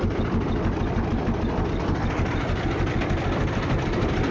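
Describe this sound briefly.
1917 Townsend 10-20 antique tractor's engine running at a steady speed, with an even beat of firing pulses.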